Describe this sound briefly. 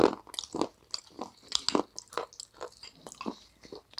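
Close-up mouth sounds of a person chewing and crunching food, in irregular clusters of crackly bites with short pauses.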